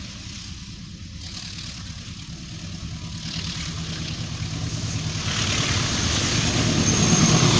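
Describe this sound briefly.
Diesel-electric locomotive hauling a passenger train approaching.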